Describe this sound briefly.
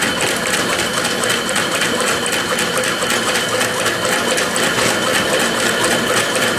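Homemade Stirling engine running steadily, working a shaker-flashlight magnet-and-coil generator; its moving parts make an even, rapid mechanical clatter.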